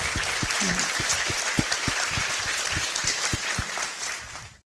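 Audience applauding, a dense patter of claps that thins out and then cuts off abruptly near the end.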